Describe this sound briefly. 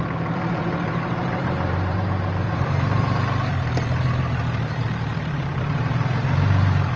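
Diesel engine of a Ram 3500 pickup running at low speed while the truck backs slowly into its spot.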